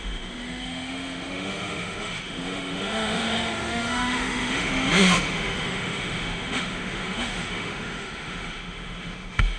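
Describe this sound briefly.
KTM 125 SX two-stroke motocross bike engine revving up and falling back over and over as it is ridden, with several sharp low thumps.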